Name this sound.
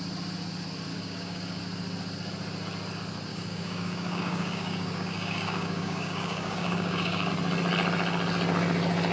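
engine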